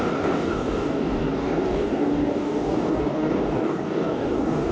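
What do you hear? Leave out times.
New York City subway trains, R179 and R46 cars, running through an underground station with a steady loud rumble of steel wheels on rail.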